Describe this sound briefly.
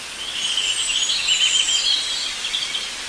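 Several birds chirping and trilling almost without pause, short high-pitched calls and quick rising and falling notes, over a faint steady hiss.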